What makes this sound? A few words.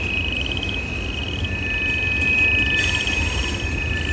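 freight train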